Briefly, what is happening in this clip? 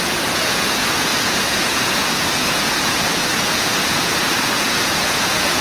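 Steady rush of water pouring over Brooks Falls, a low, wide river waterfall, and through the rapids below it.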